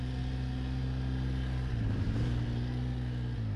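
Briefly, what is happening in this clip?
Quad (ATV) engine running under way in four-wheel drive, its pitch dipping and coming back up several times as the throttle eases and opens again.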